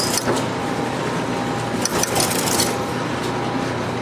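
Bell System panel switch machinery running: a steady mechanical hum from the motor-driven shaft and gearing, with two bursts of sharp metallic clicking from the sequence switches, one at the start and one about two seconds in.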